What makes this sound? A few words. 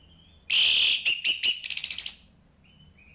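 thrush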